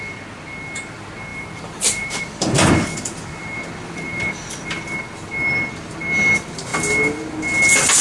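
Cookware being handled: a few knocks and scrapes, loudest about two and a half seconds in and again near the end, over a faint, broken high-pitched beeping.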